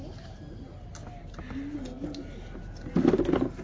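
Low background voices with a few light clicks of utensils at a food-preparation table, and one short, loud voice-like call about three seconds in.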